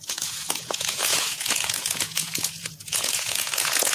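Small clear plastic bags of diamond painting drills crinkling as they are handled, in a dense run of irregular crackles.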